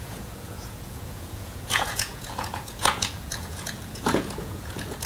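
Handling noise as the car cover's air-pump hose fittings are worked on: about five short crinkling clicks, the first about two seconds in.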